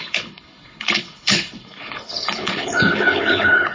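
Sharp mechanical clicks and clacks from handling an AGN Uragan PCP air rifle: its rotary magazine and side cocking lever being worked. Near the end a longer steady sound with a thin whistling tone, closed by a sharp click.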